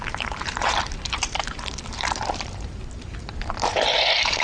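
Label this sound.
slime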